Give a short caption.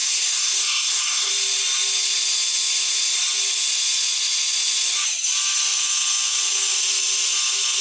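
Cordless angle grinder with a belt-sander attachment spinning up and grinding a metal part held in a vise: a steady high hiss of the abrasive belt on metal over the motor's whine.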